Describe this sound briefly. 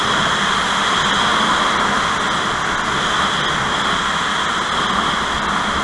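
Wind rushing over an action camera's microphone together with skis hissing on packed snow during a fast downhill ski run.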